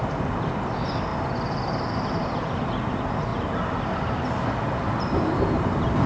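Steady outdoor background noise with faint, high-pitched chirps of small birds, including one longer trill about a second in.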